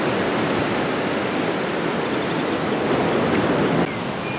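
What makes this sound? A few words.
ambient noise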